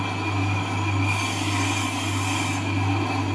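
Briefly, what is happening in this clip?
FDT6000 brake disc lathe running steadily, its motor humming low and even while the cutting tool skims the face of the spinning brake disc with a continuous metal scraping.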